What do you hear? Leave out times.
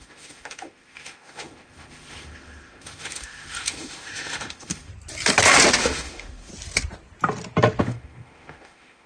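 A run of irregular knocks and clatters, about a dozen.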